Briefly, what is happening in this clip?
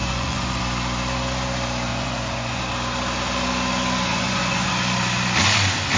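Honda CB650R's inline-four engine idling steadily.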